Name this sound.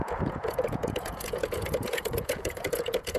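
stirring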